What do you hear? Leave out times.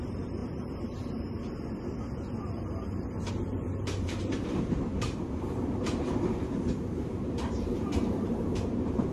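Interior running noise of a Fukuoka City Subway 2000 series electric train: a steady low rumble.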